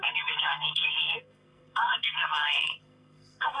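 Recorded automated voice menu of the Vi (Vodafone Idea) customer care line reading out options in Hindi, heard through a phone's loudspeaker with thin, telephone-narrow sound, in three short phrases with pauses between.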